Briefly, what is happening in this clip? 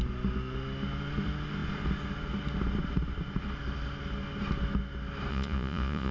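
2006 Yamaha YZF-R1's inline-four engine with a Yoshimura titanium exhaust, running under way as the bike is ridden.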